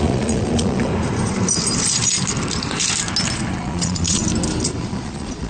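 A bunch of keys on a lanyard jangling in the hand while walking, in irregular short jingles that are loudest about one and a half and two and a half seconds in.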